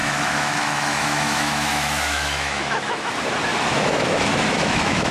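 Paramotor engine running with a steady, even drone as the powered paraglider comes in low over the beach, stopping about two and a half seconds in. Then a rougher noise of wind and surf.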